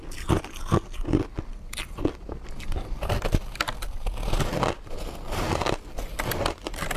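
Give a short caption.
Reshaped (compressed shaved) ice being bitten and chewed: a dense, continuous run of crisp crunches, picked up close by a clip-on microphone.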